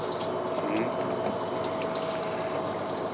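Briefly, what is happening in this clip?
Steady drone of a fishing boat's engine with a few held tones, broken by scattered sharp knocks and clicks of fishing tackle being handled against the gunwale.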